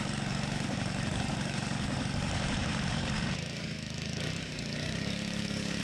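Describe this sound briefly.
Piston engine of a radio-controlled scale model airplane running steadily.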